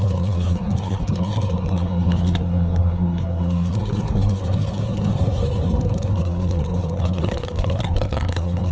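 Bobcat T590 skid steer's diesel engine running steadily under working revs, with a steady whine over it. Rattling and clatter come in near the end.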